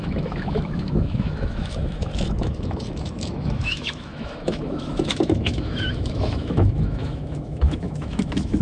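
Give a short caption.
Wind buffeting the microphone over open water.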